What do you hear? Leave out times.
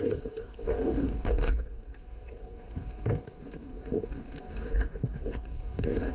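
Underwater sound heard through an action camera's waterproof housing: a muffled, low rumble of water movement with many scattered sharp clicks and knocks, and a faint steady tone.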